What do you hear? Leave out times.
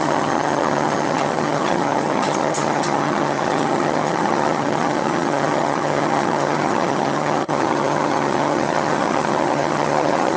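Steady cabin noise of a Boeing 737-800 airliner in flight: the even rush of air along the fuselage and the hum of its CFM56-7B engines, with a few faint ticks.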